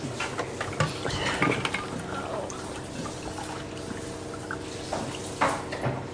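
Scattered light clinks and knocks of household dishes or utensils being handled, over a steady low room hum.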